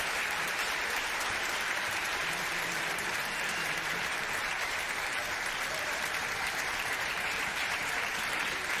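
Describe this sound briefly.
Concert-hall audience applauding steadily after the orchestra finishes a piece: a dense, even clapping that holds at the same level throughout.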